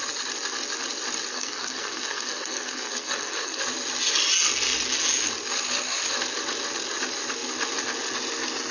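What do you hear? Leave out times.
Plastic toy locomotives being handled on a plastic track, giving scattered light clicks and knocks.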